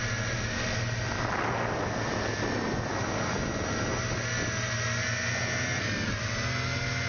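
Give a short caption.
Quadcopter's electric motors and propellers running continuously, heard close up from a camera mounted on the airframe, with a steady whine whose pitch wavers up and down.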